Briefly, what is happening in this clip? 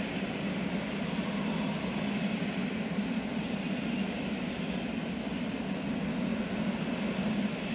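Freight train hauled by the electric locomotive 111Ed-013 passing close by, its wheels running on the rails.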